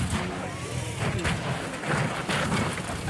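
Sound of rally-stage crash footage: a rally car on a gravel road heard through heavy wind buffeting on the microphone, in irregular gusts.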